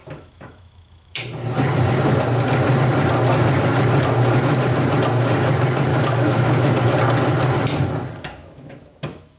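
Small bench drill press motor switched on, running steadily for about six seconds while it spins the Vortex Ball Roller, which rolls a pure lead round ball between its plates. It then winds down and stops, and a sharp click follows near the end.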